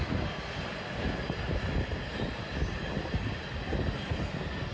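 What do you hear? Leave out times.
Freight train of double-deck car-carrier wagons, hauled by a Bombardier TRAXX BR 185 electric locomotive, rolling past with a steady rumble and clatter of wheels on rail.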